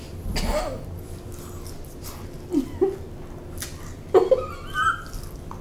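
Close-up eating sounds: mouth noises and small clicks while biting and pulling at a cheese corn dog. There is a knock about half a second in, a few short hummed 'mm' sounds, and a brief high-pitched squeak near the end, over a steady low hum.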